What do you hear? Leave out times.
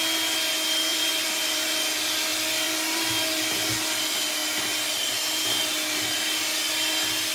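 Electric stand mixer running at a steady speed, its beaters whipping a thick cream in the bowl: a continuous motor hum with a whine that holds one pitch throughout.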